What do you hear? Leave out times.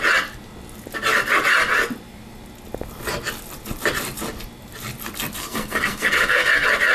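A serrated steak knife saws back and forth through cooked flank steak and rasps against a wooden cutting board, in about five short bursts of cutting.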